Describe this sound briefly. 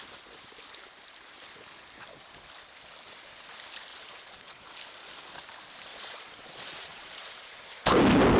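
Sea water washing around a camera held at the surface.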